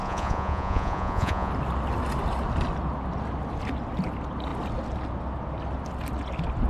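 A kayak being paddled: water gurgling and splashing off the paddle and along the hull, with scattered drips and light ticks, over a steady low rumble.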